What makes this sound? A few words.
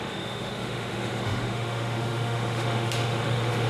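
knife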